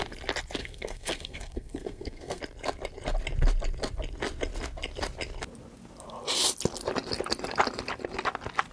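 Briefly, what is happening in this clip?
Close-miked eating: a crunchy bite into crispy fried food and chewing.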